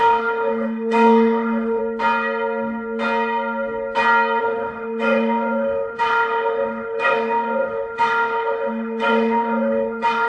essen, old catholic church, bells
and last not least the number four.
Big thanks to Mrs.Weyerer-Reimer for ringing them for me.
Projekt - Klangpromenade Essen - topographic field recordings and social ambiences
Essen, Germany, 10 June 2011